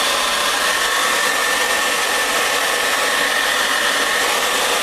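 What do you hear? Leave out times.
Domestic hair dryer running on high, blowing through a funnel taped on as a nozzle: a steady rush of air with a thin high whine.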